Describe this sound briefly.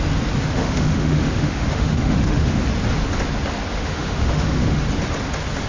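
Steady rain with rolling thunder.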